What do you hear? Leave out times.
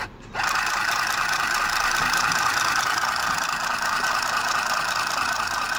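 Kiwi battery-powered handheld mini sewing machine running, its needle stabbing rapidly through a paper napkin.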